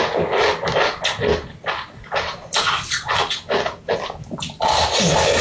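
Close-up eating sounds from a frozen, fish-shaped purple ice treat: a run of crunchy bites and chews with wet slurping. It gets louder and denser near the end as the mouth goes back onto the ice.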